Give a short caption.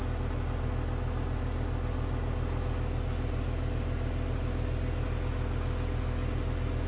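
An engine idling steadily throughout.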